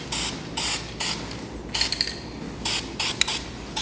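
Paint being sprayed onto an engine part in a string of short hissing bursts, about seven quick passes: a light coat laid on for adhesion.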